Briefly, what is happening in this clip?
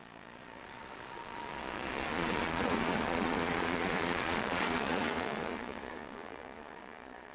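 Electric multiple-unit passenger train passing at speed.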